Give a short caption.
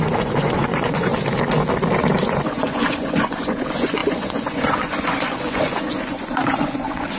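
Chickens clucking amid a busy mix of sounds.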